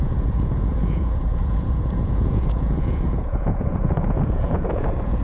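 Steady wind rushing over the microphone of a camera mounted on a bicycle riding at about 14 mph.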